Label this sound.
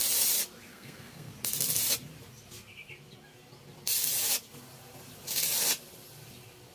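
arc welder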